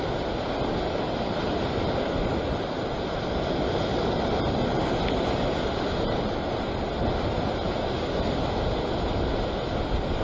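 Sea surf churning and washing around the rock ledge, a steady rush of white water, with wind rumbling on the microphone.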